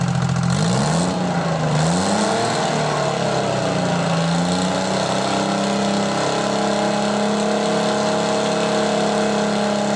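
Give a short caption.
Detroit Diesel 3-53, a two-stroke three-cylinder diesel, running steadily.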